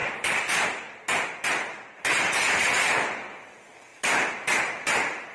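Firecrackers bursting on the ground in a rapid, irregular string of about eight sharp bangs, with about a second of fizzing crackle in the middle.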